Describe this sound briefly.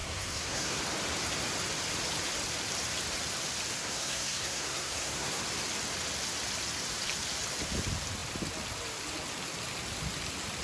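Rain falling on standing floodwater, with water trickling and running.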